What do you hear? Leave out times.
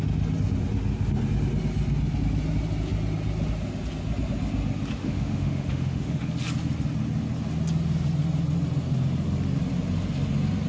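Full-bolt-on Nissan Skyline R33's engine and exhaust running, its pitch and loudness rising and falling several times.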